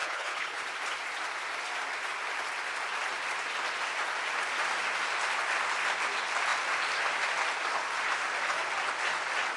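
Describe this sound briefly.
Audience applauding steadily after a performance.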